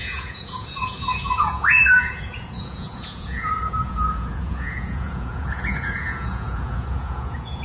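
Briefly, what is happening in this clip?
Several birds calling and chirping, many short repeated calls overlapping.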